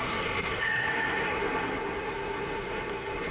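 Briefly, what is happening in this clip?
Wako building clock-tower bell striking the hour.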